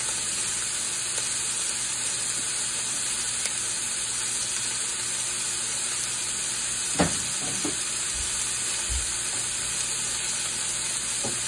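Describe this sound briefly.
Pork, bean sprouts and cabbage sizzling steadily in a frying pan.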